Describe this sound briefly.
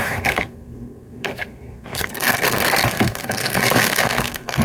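Cardboard advent-calendar door being pried and torn open along its perforations, with crinkling and crackling of packaging.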